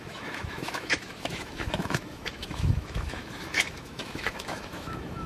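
Footsteps of hikers walking on a rocky granite trail: irregular taps and scuffs of shoes on stone over a low outdoor hiss.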